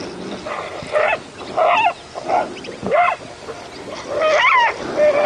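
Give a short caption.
A run of about eight short, pitched animal calls from Ethiopian wolves and honey badgers in a fight, some bending up and down in pitch.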